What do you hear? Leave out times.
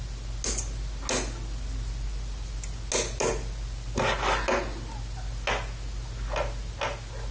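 Magnetic metal rods and steel balls clicking together as they snap into place: sharp single clicks at irregular intervals, with short runs of quick metallic clicking as rods are pulled off a stack and fitted.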